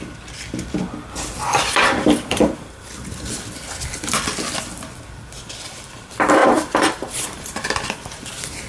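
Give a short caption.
Hands handling a braided clothesline and its nylon mesh stuff sack: quiet, intermittent rustling of mesh and fabric with small plastic clicks from the hook, in irregular bursts.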